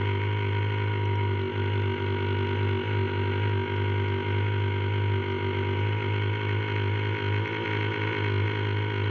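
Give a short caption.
RC model boat's motor running, picked up through the hull by the onboard camera: a steady hum with a high whine.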